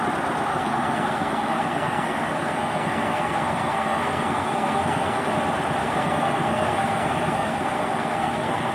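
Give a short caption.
Engine-driven mobile rice mill running steadily, its belt-driven huller milling unhusked rice into rice.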